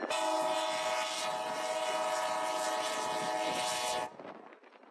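Air horn of an Amtrak Siemens SC-44 Charger diesel locomotive sounding one long, steady blast of several notes at once, lasting about four seconds and cutting off sharply.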